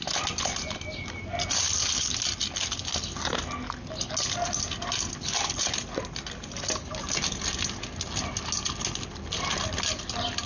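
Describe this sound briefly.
A dog eating dry kibble from a stainless steel bowl: irregular crunching and chewing.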